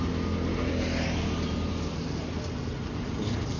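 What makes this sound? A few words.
engine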